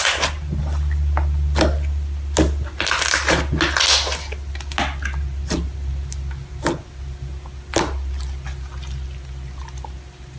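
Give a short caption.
Pink slime worked by hand.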